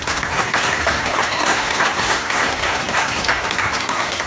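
Audience applauding, starting suddenly and then keeping up a steady clapping.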